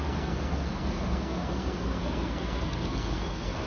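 Steady city-square noise: a constant low traffic rumble under an even hiss of street sound.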